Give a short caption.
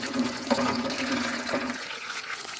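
Water from a hand pump's spout pouring and splashing onto a steel plate of snails as they are scrubbed by hand under the stream.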